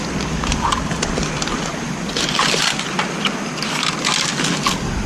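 Crunching footsteps over gravel, twigs and dead leaves, in scattered crackling steps, with the busiest crunching about halfway through and again near the end.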